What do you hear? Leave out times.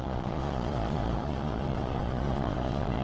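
Steady rumble of tyres, engine and wind at highway speed, heard from inside a moving vehicle.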